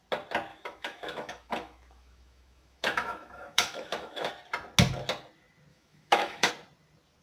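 Irregular clicks and knocks of kitchen things being handled beside the stove, in several clusters, with a heavier thump about five seconds in.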